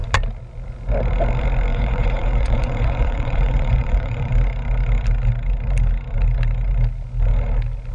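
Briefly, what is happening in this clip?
Heavy wind rumble on an action camera's microphone while riding a mountain bike down a dirt road, with scattered clicks and rattles from the bike and the gravel.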